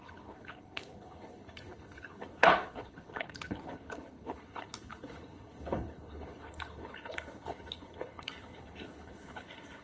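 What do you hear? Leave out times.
Close-up eating sounds of a mutton curry meal: a person biting and chewing.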